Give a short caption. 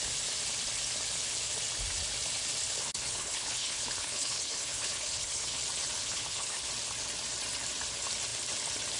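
Flour-coated chicken leg quarters deep-frying in hot oil: a steady sizzling hiss.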